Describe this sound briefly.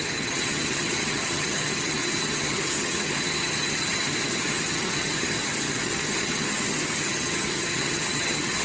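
Steady, unbroken machinery noise from a rubber hose extrusion production line, with a thin high whine running through it.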